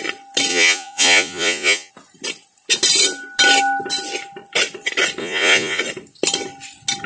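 A perforated steel spoon scraping and knocking against a wide metal cooking pot while stirring onions and spices, in irregular strokes about one or two a second. The louder strikes leave the pot ringing.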